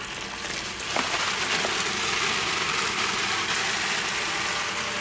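Water spraying steadily from an overhead shower head and pattering down inside a shower curtain, with a faint click about a second in.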